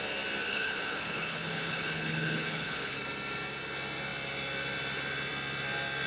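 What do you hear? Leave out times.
Automatic wood copy lathe running: the spindle motor's steady whine with the rasp of the knife shaving a spinning wooden chisel-handle blank.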